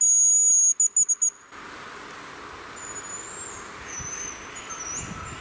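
Hazel grouse decoy whistle being blown: a loud, high, thin whistle held for about a second, then broken into a few short notes, stopping about one and a half seconds in. In the second half, fainter high whistles that slide up and down in pitch.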